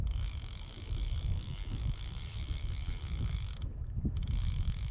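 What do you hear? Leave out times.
Fishing reel's drag clicking as a hooked fish pulls line off in runs.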